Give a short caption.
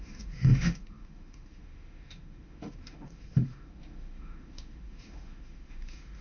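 Chef's knife and fork carving a roasted pork knuckle on a wooden cutting board: scattered knocks of the blade on the board, scrapes and small metal clicks as the meat is cut around the bone.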